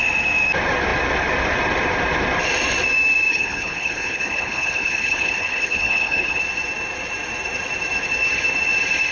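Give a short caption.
Metal lathe cutting a steel flange, the spindle running under load.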